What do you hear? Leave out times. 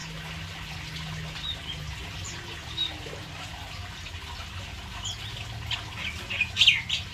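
Canaries chirping, scattered short high calls throughout.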